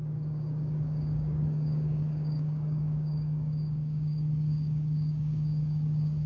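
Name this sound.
hum and insects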